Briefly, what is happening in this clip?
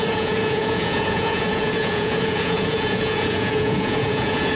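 Train running at a steady speed: an even rumble and hiss with a steady whining tone that does not change.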